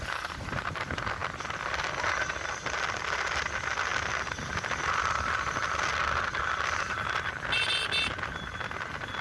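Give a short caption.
Motorcycle on the move at night: a steady rush of engine, road and wind noise.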